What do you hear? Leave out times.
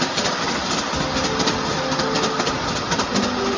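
Miniature ride-on park train running along its narrow-gauge track: a steady rumble and rattle with frequent clicks from the wheels on the rails.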